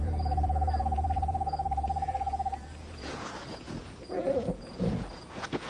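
An owl's trill: one steady, rapidly pulsing note held for about two and a half seconds, then breaking off. Faint rustles and a few soft knocks follow.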